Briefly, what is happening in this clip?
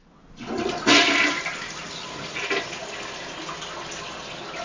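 Toilet flushing.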